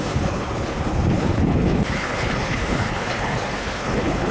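Wind blowing across the microphone: an uneven low rush of noise that swells a little between about one and two seconds in.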